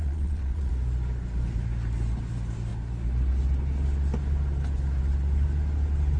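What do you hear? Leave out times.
Engine of an off-road 4x4 heard from inside the cab, labouring at low revs as it crawls along a rough, rutted track.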